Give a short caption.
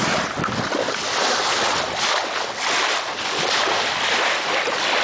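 Wind buffeting the microphone over the rush of water along the hull of a Farr 6000 trailer yacht sailing under spinnaker.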